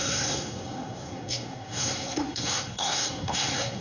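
Water poured from a steel tumbler into a stainless-steel pot of rasam, followed by a steel ladle stirring it, clinking and scraping against the pot several times.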